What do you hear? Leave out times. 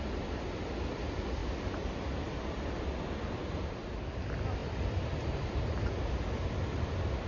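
Steady rushing of Gullfoss, a large two-tiered waterfall, heard close to the falls, with a deep rumble underneath.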